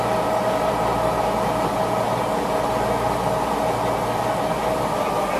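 Passenger boat's engines running steadily, heard from inside the cabin: a low drone with a steady humming tone above it.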